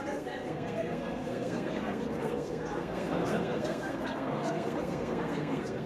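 Crowd chatter: many people talking at once, steady throughout, with no single voice standing out.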